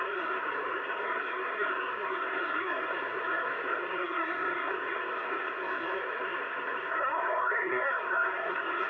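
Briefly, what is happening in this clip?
A Uniden CB radio's speaker hissing with steady static and several held whistle tones.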